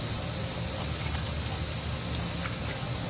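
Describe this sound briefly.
Insects singing in the darkness of a total solar eclipse.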